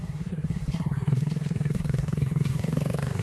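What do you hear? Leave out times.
Honda GX200 single-cylinder four-stroke engine on a go-kart running at high revs under load as the kart pushes through mud, a loud, steady, fast pulse.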